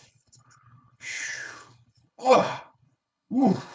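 A man's long breathy sigh, then two short grunts with pitch in them, about a second apart, as he starts swinging a belt in exercise.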